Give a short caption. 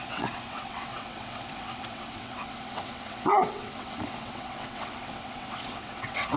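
A dog barking during rough play with other dogs.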